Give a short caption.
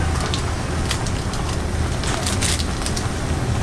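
Ramen broth boiling hard in a small aluminium pot, bubbling with scattered sharp pops and crackles over a steady low rumble.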